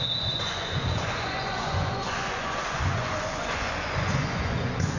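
A referee's whistle blows one steady blast of about a second. It is followed by a run of dull thuds of a volleyball bouncing on the sports-hall's wooden floor.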